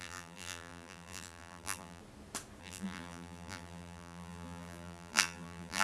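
Scattered light clicks and taps from handling a small plastic mini vacuum cleaner, turned over in the hands while its battery compartment is looked for; the loudest click comes about five seconds in.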